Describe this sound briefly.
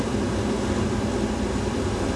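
Steady driving noise heard from inside a moving car: engine hum and tyre and road rumble at an even speed.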